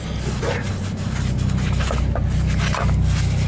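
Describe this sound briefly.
Green scouring pad rubbing inside the bore of an aluminium GY6 scooter cylinder, soft scratchy scrubbing strokes clearing the last grey deposits from the bore.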